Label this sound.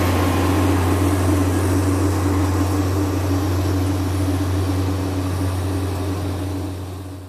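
tractor engine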